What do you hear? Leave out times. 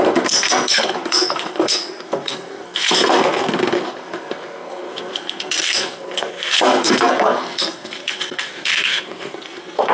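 Metal Beyblade spinning tops battling in a plastic stadium: sharp metallic clacks as they strike each other and the walls, at irregular intervals and sometimes in quick runs, over the steady whir of the tops spinning.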